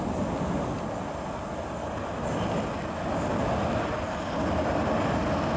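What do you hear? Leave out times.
MTR M-Train electric multiple unit running through an underground station without stopping, a continuous rumble of wheels on rail with some clickety-clack, heard through the platform screen doors.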